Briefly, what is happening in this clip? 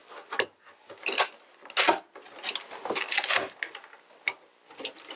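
Pieces of a broken wooden floorboard being pried and pulled out by hand: irregular cracking, scraping and clattering of wood.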